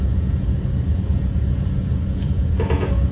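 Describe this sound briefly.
Metal spoon stirring thick pancake batter in a glass mixing bowl, scraping and clinking against the glass. The stirring comes in two busy stretches with a quieter middle broken by a few sharp clinks, over a steady low hum.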